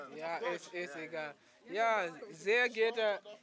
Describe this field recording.
A sunny Allotment-garden near the tiny River Aase in Hamm/ Westfalen. Many African people, their friends and families are gathering, eating, drinking, dancing, and perhaps meeting each other for the first time. It’s the “know me, I know you” party of the newly-formed Yes Africa Verein. The founders and board members of the organization Nelli Foumba Saomaoro and Yemi Ojo introduce themselves and the organization and welcome everybody to get involved. While the party is getting into full swing, Nelli makes a couple of interviews with members and guests. Two samples are presented here.